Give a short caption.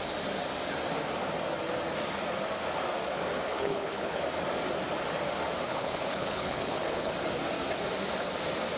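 Steady rushing hiss from a live-steam gauge 1 model of the LMS Turbomotive being fired up to raise steam in its boiler.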